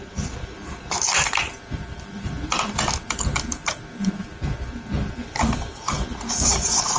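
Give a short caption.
Cardboard-and-plastic earphone retail package being handled: scattered light clicks and rustles.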